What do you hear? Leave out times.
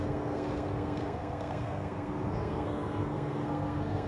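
Outdoor background noise: a steady low hum that fades in and out, with faint short high chirps scattered through it.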